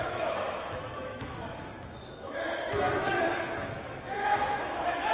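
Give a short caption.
Basketball being dribbled on a gym floor, with players and spectators shouting in the echoing gym.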